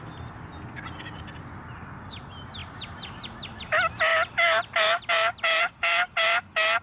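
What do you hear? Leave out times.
Turkey yelping.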